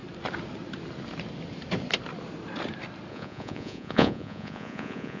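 Door of a 2000 Honda Civic coupe shut with one solid thump about four seconds in, after a few light clicks and knocks from handling inside the car.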